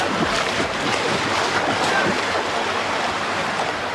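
Swimming-pool water splashing and sloshing as a swimmer churns through it, a steady wash of irregular splashes.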